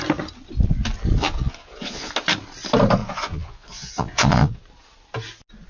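Irregular knocks, clatters and rustling from something being handled, with two louder knocks about two and a half and four and a half seconds in.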